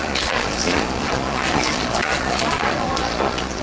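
A series of sharp knocks, about seven at uneven spacing, the loudest about half a second in and just past the two-second mark, over a steady outdoor background with faint voices.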